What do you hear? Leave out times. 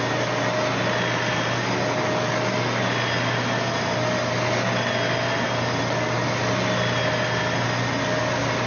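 Shark Rotator upright vacuum cleaner running on carpet.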